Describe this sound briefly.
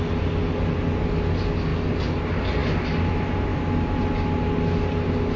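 Steady low mechanical rumble with a constant hum over it.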